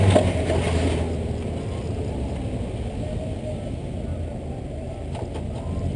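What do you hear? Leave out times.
Air-cooled flat-four engine of a 1964 Volkswagen bus driving off-road, revving up and easing off in several surges.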